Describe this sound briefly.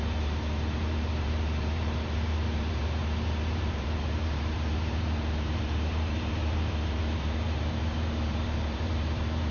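Cessna 172S's four-cylinder Lycoming engine and propeller droning steadily at constant power, heard inside the cabin.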